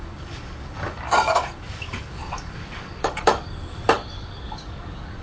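Kitchenware clinking and knocking: dishes and cutlery handled at a counter, a short cluster of clinks about a second in, then a few single sharp knocks near the middle.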